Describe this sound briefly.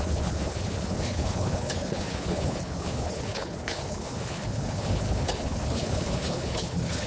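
Rice sizzling in a hot wok while a metal spatula and ladle stir and toss it, with a constant run of quick scrapes and clinks of metal against the wok.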